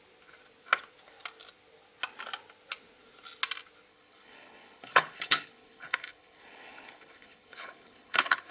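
Sharp plastic clicks and knocks of a UT33C multimeter's case being pried apart and its halves handled: about a dozen separate clicks, the loudest about five seconds in and again just past eight seconds.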